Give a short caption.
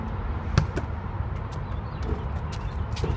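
Basketball bouncing on asphalt and striking a portable hoop's backboard and rim: sharp thuds at irregular intervals. Wind rumbles steadily on the microphone.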